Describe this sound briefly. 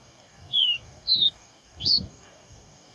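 Caboclinho (Sporophila seedeater) singing.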